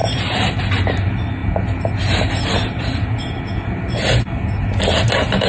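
Kitchen knife scoring a whole raw tilapia on a plastic cutting board: faint scraping strokes and light taps, scattered through, over a low steady hum.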